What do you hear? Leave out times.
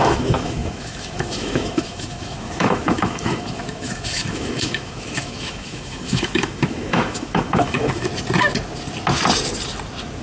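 Irregular small clicks and taps of a plastic speaker housing and circuit board being handled, as small wire connectors are pressed into their sockets on the board, with a few sharper clicks among them.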